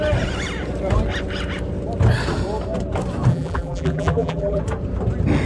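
Indistinct voices of other anglers along a boat's rail over a low steady rumble, with scattered short clicks while a spinning reel is cranked in.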